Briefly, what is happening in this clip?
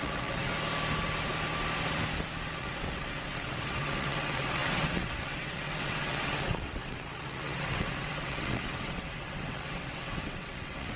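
Tractor engine running steadily at idle, a constant low hum.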